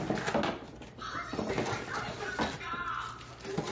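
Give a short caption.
Plastic packaging crinkling and rustling while the parts of a new handheld vacuum are unpacked, with a few light knocks as pieces are set down.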